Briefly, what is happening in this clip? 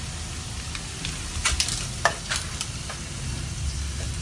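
Shellfish stirred in a hot pan.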